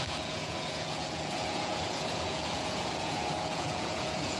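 HO scale model freight train of hopper cars rolling past on the track, a steady running noise with a low hum.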